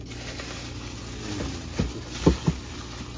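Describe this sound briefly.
Plastic bags of frozen bait crinkling and rustling as hands rummage through them in a chest freezer.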